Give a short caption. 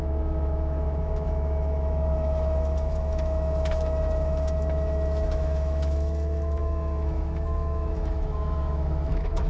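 Caterpillar 299D2 compact track loader's diesel engine running steadily at working speed with a steady whine over it, heard from inside the cab as the machine pushes into brush. A few sharp clicks stand out over the engine.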